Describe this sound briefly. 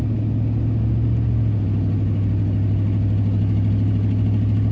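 Pickup truck's engine and road noise heard from inside the cab while driving.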